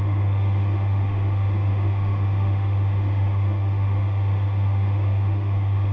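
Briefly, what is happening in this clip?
Steady drone of a Beechcraft Super King Air 350's twin Pratt & Whitney Canada PT6A turboprops and propellers, heard inside the cockpit in flight. A strong low hum dominates, with fainter steady tones above it, and the level does not change.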